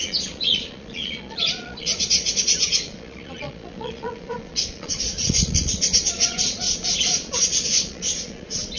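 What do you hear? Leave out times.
Many birds chirping rapidly and without pause.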